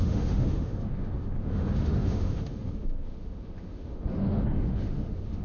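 Strong gusty wind buffeting a parked camper van, heard from inside the cabin as a low rush that rises and falls with the gusts. A sharp click comes right at the end.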